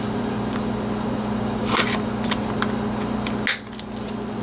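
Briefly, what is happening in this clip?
An axe and its leather sheath being handled: scattered small clicks and taps.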